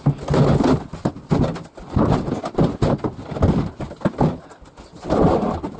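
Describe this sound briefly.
Irregular wooden knocks, rattles and scrapes of a louvred cupboard door being handled and fitted against a wooden cupboard.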